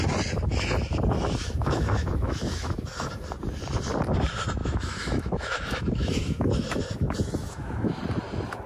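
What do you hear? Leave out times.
A runner's footfalls on pavement and hard breathing, with wind rumbling on the phone's microphone.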